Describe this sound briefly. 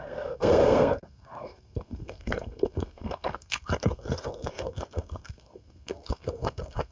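Close-miked chewing of a leafy-green ssam wrap of spicy stir-fried chicken.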